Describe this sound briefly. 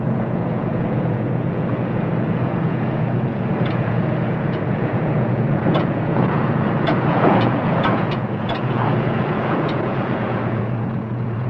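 Four-wheel-drive truck engine running steadily.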